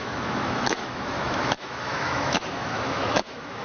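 Parade boots of East German guard soldiers striking stone paving together in a slow goose step, a sharp crack a little under once a second, five times, over a steady background hum.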